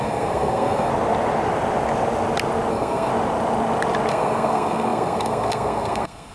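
Steady engine noise with a low hum and a few sharp clicks, cutting off suddenly about six seconds in.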